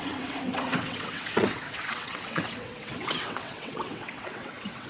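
Light water splashes and trickling, with scattered soft knocks, around a small wooden boat as a fishing trotline is drawn up out of the canal and the boat is poled.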